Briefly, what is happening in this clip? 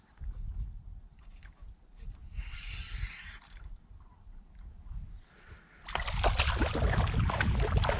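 Irregular low rumbles of wind buffeting the microphone.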